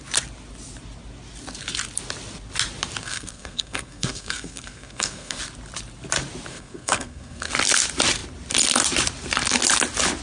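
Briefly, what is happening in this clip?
Pink fluffy slime being poked, pulled and stretched by hand, giving off sharp crackles and pops.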